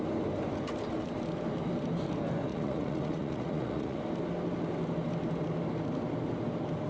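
Cockpit noise of a Boeing 737 rolling fast down the runway: a steady rush of engine and air noise with a faint steady tone, no change in level.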